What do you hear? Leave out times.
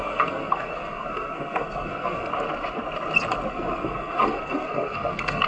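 Underwater pool sound picked up by a submerged camera.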